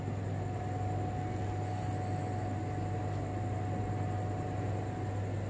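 A steady low hum with hiss, with a brief faint high rustle about one and a half seconds in.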